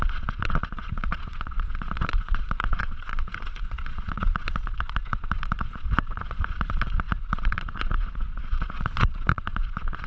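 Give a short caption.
Mountain bike ridden along an off-road trail: continual rattling and knocking over bumps, over a steady low rumble.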